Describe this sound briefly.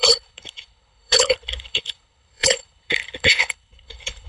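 Small steel screws and washers of a metal engine model kit clinking against each other and against metal tweezers as they are picked out of a plastic parts case.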